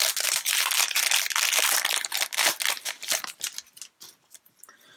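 Foil Yu-Gi-Oh booster pack wrapper crinkling and tearing as it is opened: a dense crackling rustle for about three and a half seconds, then a few scattered clicks.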